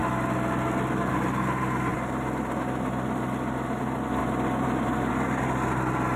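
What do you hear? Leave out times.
Kubota 21 hp mini tractor's diesel engine running steadily under load, driving a rotavator at 540 PTO rpm as it tills the soil.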